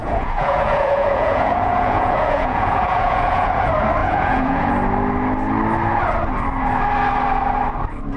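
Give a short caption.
Toyota 86's stock 2.0-litre flat-four engine revving up and down with tyres squealing through drifts, heard from inside the cabin.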